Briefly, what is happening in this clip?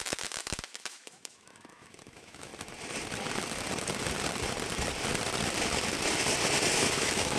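Ground fountain fireworks spraying sparks: a steady loud hiss.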